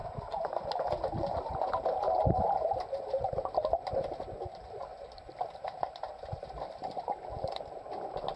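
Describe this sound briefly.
Underwater sound picked up by a camera in a housing on a speargun: a steady crackle of small clicks with water rushing and knocking against the housing.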